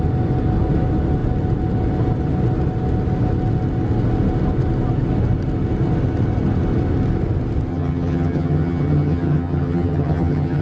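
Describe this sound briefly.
Rolls-Royce Trent 1000 turbofan of a Boeing 787-9 at climb power just after takeoff, heard inside the cabin. It makes a steady, even rush of engine and air noise with several constant whining tones over it.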